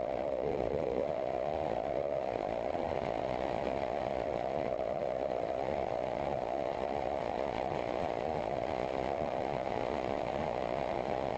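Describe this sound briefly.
Motorcycle engine running while riding along a country road, mixed with wind rush.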